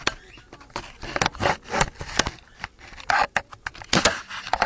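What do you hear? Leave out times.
Handling noise: irregular sharp clicks and taps with bits of scraping, as a camera and a click pen are fumbled with in the hands.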